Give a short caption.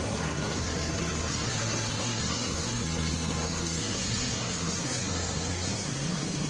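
An engine running steadily: a continuous low drone.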